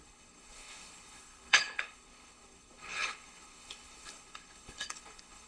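Kitchen utensils knocking on and scraping against dishes: one sharp, ringing clink a little over a second in, a short scrape near the middle, and a few light taps.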